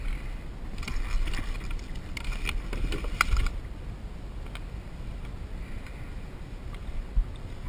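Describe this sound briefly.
Water splashing and dripping as a landing net with a netted salmon is lifted out of the river into a kayak.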